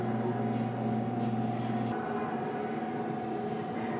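Steady machine hum made of several held tones, its lowest part cutting off about two seconds in.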